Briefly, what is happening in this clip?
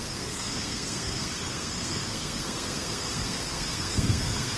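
Steady chorus of insects such as crickets, an even high trill.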